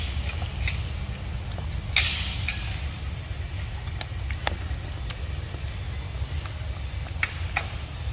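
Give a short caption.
A young monkey biting and chewing a ripe mango: a few short wet crackles and clicks.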